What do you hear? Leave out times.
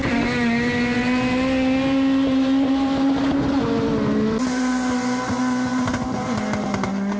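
Drag-race car engines run hard at high revs, holding a high pitch that rises and drops sharply several times, at gear changes or edit cuts.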